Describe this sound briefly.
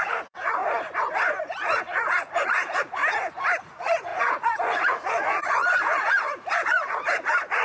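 A team of Alaskan husky sled dogs barking, yipping and whining all at once in a continuous, overlapping chorus: the excited clamour of dogs at a race start, straining to go.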